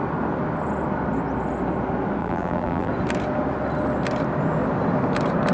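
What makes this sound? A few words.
airplane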